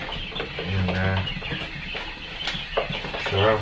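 Plastic scraper scratching and scraping soiled bedding and droppings across the floor of a plastic tub brooder, a rough crackly rustle with a couple of sharp clicks near the end.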